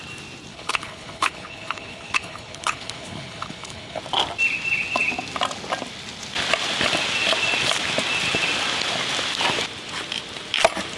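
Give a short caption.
Knife and cleaver chopping vegetables on a shelf-fungus cutting board set on a rock: sharp knocks at irregular intervals.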